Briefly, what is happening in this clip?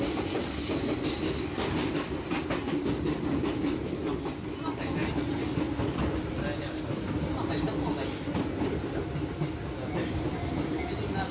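Fujikyu Railway train running on the rails, heard from inside the passenger car: a steady rumble with the wheels clicking over rail joints, the clicks thinning and the sound easing as the train slows into a station.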